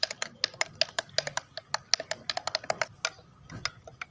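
Metal spoon clinking rapidly against the inside of a glass jug while stirring barley sattu into water; the clinks thin out near the end.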